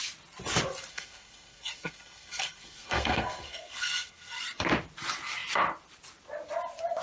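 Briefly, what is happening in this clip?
Wood being handled on a workbench, with scattered knocks.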